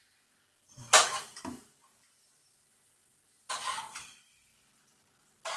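Handling noise from an opened tablet during a battery swap: three short scraping, rustling bursts as its plastic case and battery are moved, the loudest about a second in, others near four seconds and near the end.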